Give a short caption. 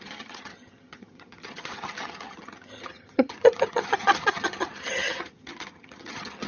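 Cat exercise wheel turning under two cats walking in it: irregular clattering and rattling of the wheel and paws on its corrugated scratch-board track.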